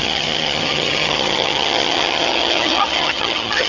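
Idling police vehicles: a steady engine hum with a high hiss, and faint voices in the background near the end.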